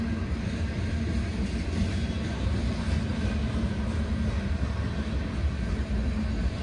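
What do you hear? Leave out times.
Freight train of covered hopper cars and tank cars rolling past at a grade crossing: a steady, even rumble of wheels on the rails.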